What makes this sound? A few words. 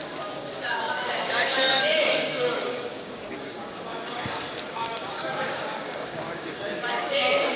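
shouting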